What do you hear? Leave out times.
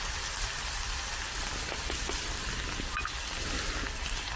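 Food frying in a pan.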